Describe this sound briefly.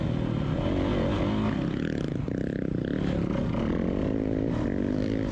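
Dirt bike engine revving up and down over and over.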